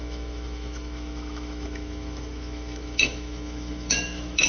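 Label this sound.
plate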